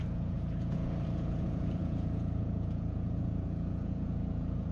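An engine running steadily at an even speed, a constant drone with no revving.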